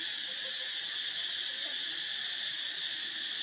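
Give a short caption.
Steady chorus of forest insects: a continuous high-pitched drone that holds an even level without a break.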